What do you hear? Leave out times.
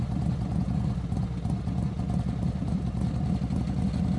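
Motorcycle engine running at low revs while riding, a steady low drone.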